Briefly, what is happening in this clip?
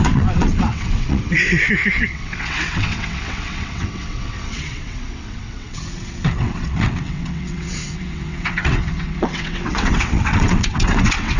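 Dennis Elite 6 refuse lorry running steadily at the kerb while its Terberg OmniDE rear lift tips wheelie bins.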